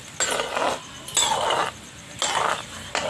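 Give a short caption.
Frying masala in a kadhai sizzling as water is poured in.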